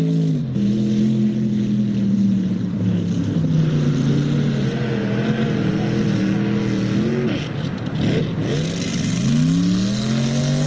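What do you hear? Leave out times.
Chevy mega truck's engine revving hard under load as it churns through a mud pit, its pitch climbing and dropping over and over.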